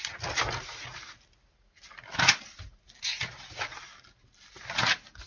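Stiff translucent vellum pages of a spiral-bound book being turned one after another, each turn a crisp paper rustle. There are four turns; the loudest comes a little under two and a half seconds in.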